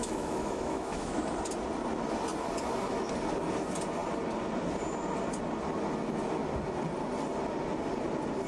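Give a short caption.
Regional passenger train running along the track as heard on board.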